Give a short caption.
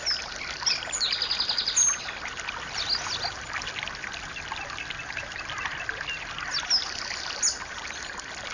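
Small songbirds singing quick chirps and fast trills.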